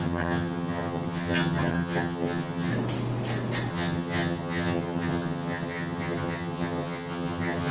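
Hyacinth macaw gnawing a piece of cuttlebone held in its foot, its beak scraping and shredding it in quick, irregular clicks, several a second, the loudest about one and a half seconds in.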